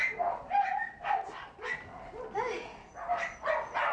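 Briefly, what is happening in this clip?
Dogs barking over and over, the barks short and overlapping one another.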